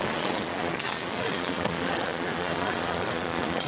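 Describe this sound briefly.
Skateboard wheels rolling across a skatepark ramp over a steady background din.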